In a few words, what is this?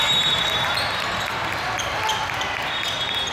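basketball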